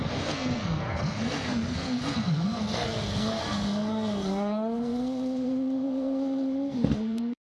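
Suzuki Swift rally car's engine revving hard, its pitch swooping up and down with gear changes and throttle lifts for the first few seconds. It then climbs and holds a steady high note under full throttle. The sound cuts out abruptly twice near the end.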